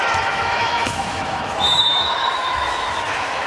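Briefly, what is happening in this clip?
Indoor volleyball play echoing in a gym: the ball being struck again and again.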